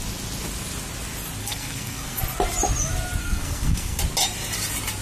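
Chickens clucking, a few short calls around the middle, over a steady low hum, with two sharp clicks a little after four seconds in.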